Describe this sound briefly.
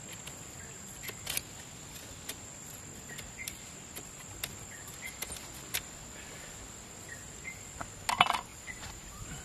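Steady high-pitched insect drone with outdoor ambience.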